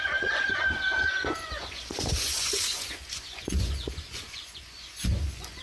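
A rooster crowing once: a long, held call that drops in pitch at its end. It is followed by a few dull thumps.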